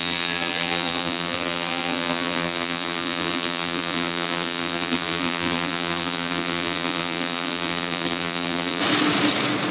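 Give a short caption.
Flux-cored arc welding (FCAW) on a carbon steel plate in the 3G vertical position: the arc runs steadily without a break as the bead is laid.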